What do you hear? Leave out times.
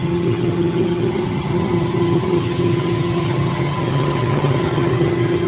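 Steady hum of shipboard machinery and ventilation: a constant drone with several fixed pitched tones over an even hiss.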